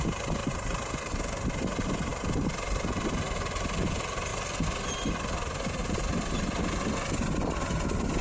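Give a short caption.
A tractor's diesel engine runs steadily while driving a PTO boom sprayer through a field.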